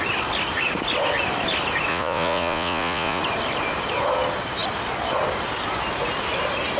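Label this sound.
animal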